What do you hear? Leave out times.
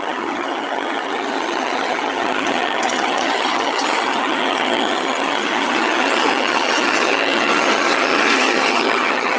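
Road traffic on a city street.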